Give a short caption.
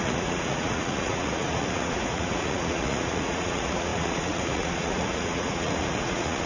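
Tall waterfall pouring down a steep rock face.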